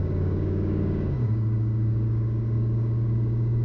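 Engine and road noise heard from inside a Chevrolet vehicle driving at speed. The engine note steps down to a lower steady pitch about one and a half seconds in, as on a gear change or easing off the throttle.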